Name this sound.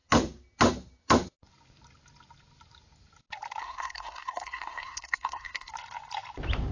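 knocking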